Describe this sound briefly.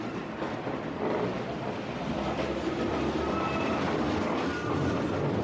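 Hanshin 8000-series electric train pulling out of the station and running past, its wheels clattering over the rail joints.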